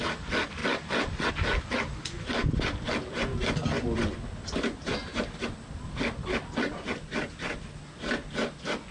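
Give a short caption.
Mature coconut being grated by hand on a traditional Samoan wooden scraper stool.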